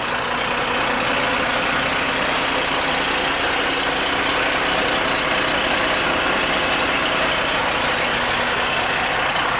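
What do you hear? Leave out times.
Mercedes-Benz Atego fire engine's diesel engine idling steadily.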